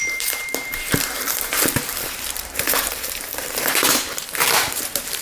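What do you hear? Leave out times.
Plastic packaging around a new windscreen crinkling and rustling in irregular bursts as it is handled and unwrapped by hand, with a few sharp clicks.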